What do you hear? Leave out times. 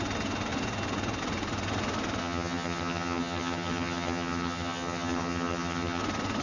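Steady drone of a military helicopter in flight, heard from inside the cabin at the open door-gun position, with thin steady whining tones over the noise.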